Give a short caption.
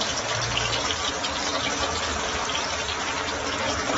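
Marinated chicken pieces deep-frying in hot oil in a steel kadai: a faint, steady sizzle with fine crackle.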